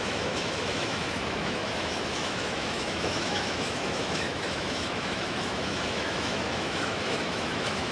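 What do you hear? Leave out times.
Train rolling on the rails: a loud, steady wheel-and-track noise with clacking over rail joints.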